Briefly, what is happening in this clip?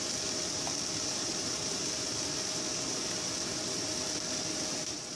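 Kitchen exhaust fan running with a steady whir and faint hum, over the sizzle of cauliflower frying in oil in the pan.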